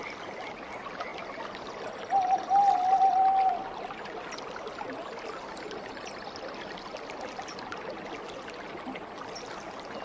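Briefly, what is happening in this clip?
Shallow stream running over rocks, a steady rush of water.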